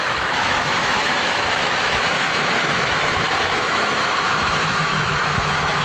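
Model train of Blue Train coaches running along the layout track, its wheels and motor making a steady rolling noise with a faint low hum.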